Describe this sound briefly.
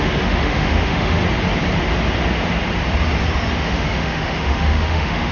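1/10-scale RC flatbed tow truck driving over dirt.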